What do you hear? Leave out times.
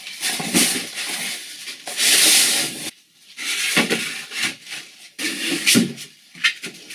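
Rustling and rubbing as a heavy fabric mat is spread out on a vinyl floor and plastic whelping-pen panels are handled and set in place, with irregular scrapes and occasional sharp knocks.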